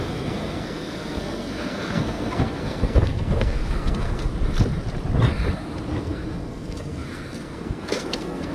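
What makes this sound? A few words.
wind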